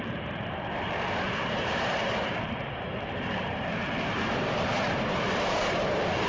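F-35B stealth fighter's jet engine and lift fan running in hovering STOVL flight: a steady, dense jet rush that grows gradually louder.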